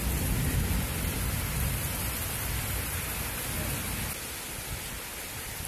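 Rain hissing steadily during a thunderstorm, with a low rumble of thunder that dies away about four seconds in.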